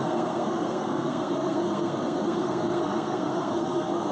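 Steady mechanical hum of a running machine.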